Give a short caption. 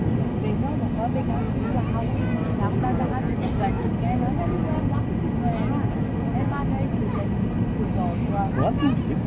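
Steady cabin noise inside an Airbus A380 on descent: a constant low rumble of engines and airflow, with indistinct passenger voices over it.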